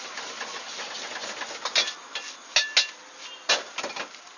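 Egg fried rice being stir-fried in a wok over a high gas flame: a steady rush of burner and sizzle, then a handful of sharp metal clangs with a short ring as the steel ladle strikes the wok, from about two seconds in.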